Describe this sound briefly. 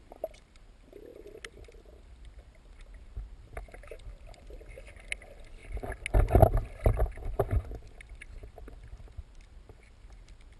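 Water sloshing and moving around a camera held underwater, muffled, with scattered small clicks and knocks.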